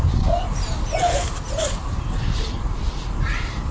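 A few faint short animal calls, three in the first two seconds, over a low steady background rumble.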